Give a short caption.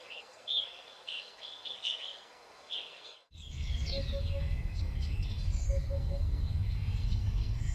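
Birds chirping in a natural outdoor ambience.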